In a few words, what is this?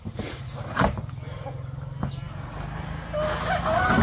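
rooster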